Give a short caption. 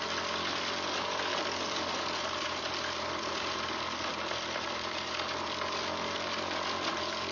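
Motor-driven homemade wooden corn sheller running steadily: a continuous engine-like drone under a dense hiss.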